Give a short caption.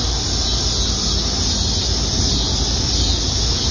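Backyard ambience at dusk: a steady high-pitched insect chorus over a low rumble.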